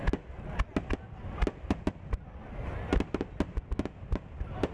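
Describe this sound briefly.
Fireworks display.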